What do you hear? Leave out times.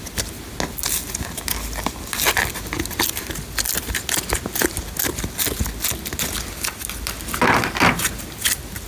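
Hands handling and pulling slime: sticky tearing and crackling with irregular sharp clicks and pops.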